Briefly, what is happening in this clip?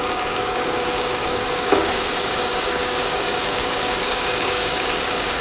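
Diced onion sizzling as it lands in a hot skillet of pork-chop drippings, the hiss building steadily as more onion is scraped in off a wooden cutting board.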